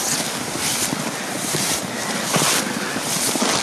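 Several people's footsteps crunching through shallow snow, in uneven steps about once a second.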